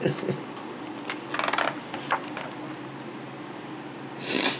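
Pages of a hardcover picture book being handled and turned: small clicks, then paper rustling about two seconds in and a short louder swish near the end.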